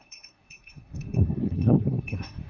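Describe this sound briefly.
Small metal bells tinkling faintly and irregularly, short ringing notes scattered through the whole stretch.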